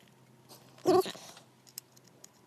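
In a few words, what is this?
handling noise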